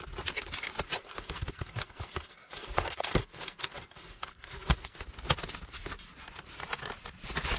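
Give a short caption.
Hands working wiring and plastic trim in a car's footwell: irregular clicks and knocks.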